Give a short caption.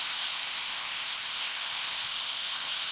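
Hot aluminum casting quenched in a bucket of water.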